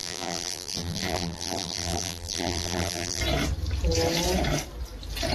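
Water being poured from a plastic jug into an empty plastic drinks bottle: a steady trickling splash of liquid filling the bottle.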